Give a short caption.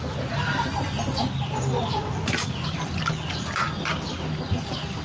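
Water splashing and sloshing in an aluminium basin as raw chicken drumsticks are rubbed and washed by hand.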